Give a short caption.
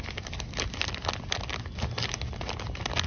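Plastic milk pouch crinkling and crackling in the hands while small drainage holes are punched through it with a nail.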